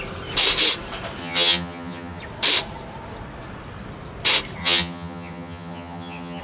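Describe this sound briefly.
Aerosol body spray hissing.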